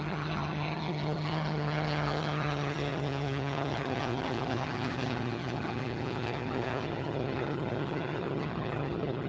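A Hawker Hurricane Mk I's Rolls-Royce Merlin piston engine and a MiG-29's twin jet engines flying past together in formation. A low engine note falls slowly in pitch as they pass, over a steady roar.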